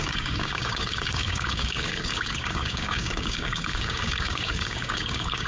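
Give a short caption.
Water running and trickling steadily in a garden stream.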